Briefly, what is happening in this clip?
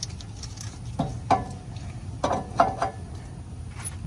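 Metal clinks and knocks as a new front wheel hub and bearing assembly is handled and fitted into the steering knuckle.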